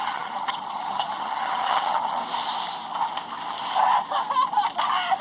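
Water splashing and rushing against a small boat's hull, a steady hiss with a few sharp knocks. A person's voice comes in about four seconds in.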